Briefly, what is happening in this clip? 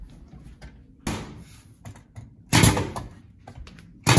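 Pneumatic flooring stapler firing staples into engineered hardwood boards.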